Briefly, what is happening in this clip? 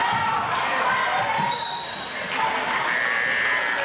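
A basketball dribbled on a hardwood gym floor during play, under the voices of spectators.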